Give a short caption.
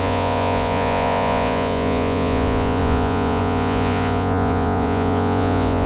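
52 cc two-stroke backpack brush cutter running steadily at a constant speed while trimming grass and weeds.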